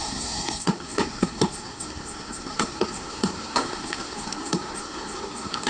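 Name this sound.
ladle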